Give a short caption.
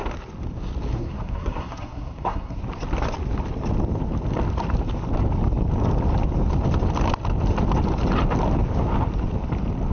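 Giant Reign full-suspension mountain bike descending a rough dirt trail at speed: steady wind buffeting on the microphone under the rattle and clatter of the bike and tyres over bumps.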